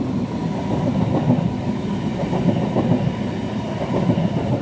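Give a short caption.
Rhein-Ruhr-Express electric multiple unit, a Siemens Desiro HC, passing below. Its wheels clatter over the rail joints in a regular clickety-clack, over a steady electric whine.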